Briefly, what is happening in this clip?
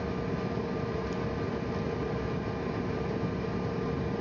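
Inside the cabin of a Bombardier CRJ700NG jet at taxi power: the rear-mounted turbofan engines run at a steady hum with several fixed tones over an even rush. It stays level, with no spool-up yet.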